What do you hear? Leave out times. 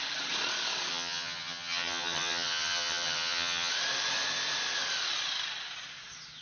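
Sawzall reciprocating saw cutting through asphalt shingles and plywood roof sheathing to trim the edge of the mast hole, in two runs with a short break between them.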